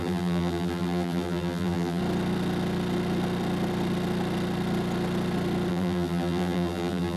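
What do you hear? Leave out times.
Yamaha EF3000iSE inverter generator's single-cylinder four-stroke engine starting up.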